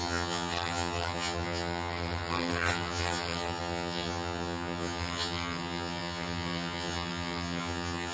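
Steady rushing noise of a woodland river, with a few short faint sounds over it, the clearest about two and a half seconds in.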